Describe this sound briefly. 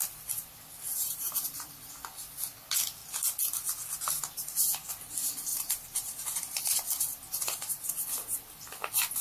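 Origami paper being folded and creased by hand: faint, scattered crinkles and small crackles of the paper, with a few sharper ones.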